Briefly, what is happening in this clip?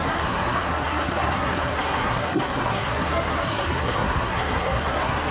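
Ford farm tractor engine running steadily while towing a loaded boat trailer.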